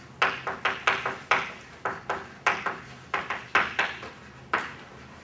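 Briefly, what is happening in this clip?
Chalk writing on a blackboard: a run of sharp taps and short scrapes as capital letters are printed, coming in quick irregular clusters of a few strokes with brief gaps between.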